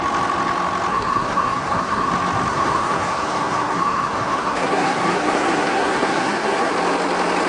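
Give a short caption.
Garvie threshing mill working through sheaves, running steadily together with the engine that drives it, with a steady high hum over the machine noise.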